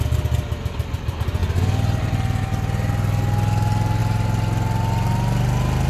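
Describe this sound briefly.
Dixie Chopper XG2703 zero-turn mower engine started with the key.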